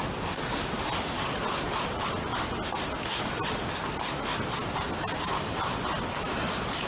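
Flat paintbrush spreading matte medium over a textured, gessoed journal page: quick, repeated, faint brush strokes that scratch and swish.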